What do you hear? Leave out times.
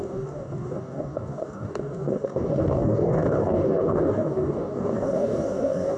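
Scuba diver breathing through a regulator.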